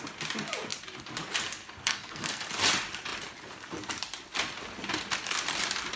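Gift wrapping paper and tissue paper rustling and crinkling in quick, irregular bursts as a present is unwrapped, loudest about three seconds in.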